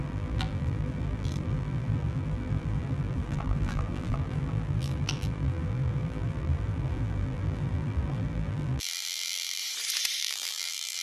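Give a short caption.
A steady low rumble with scattered light clicks and taps of hand tools working the bolts on a Kawasaki Mojave 250 engine's cam holders.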